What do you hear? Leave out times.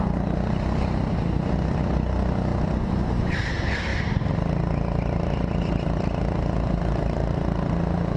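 Go-kart engine running loudly and fairly steadily at speed, heard from on board the kart.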